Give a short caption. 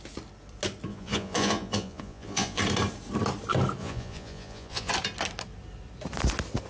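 Irregular clicks and knocks of an Anova sous vide precision cooker being handled and clamped onto the rim of a metal pot.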